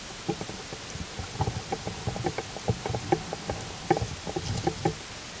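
Underwater ambience: faint, irregular soft clicks and knocks over a low hiss, coming more thickly from about one and a half seconds in.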